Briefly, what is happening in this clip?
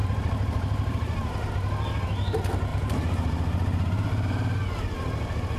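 Motorcycle engine on the road, pulling harder.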